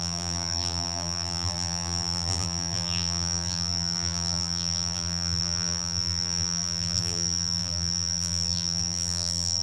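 Steady, unbroken high-pitched insect drone over a low steady rumble, with a few short, faint falling chirps scattered through.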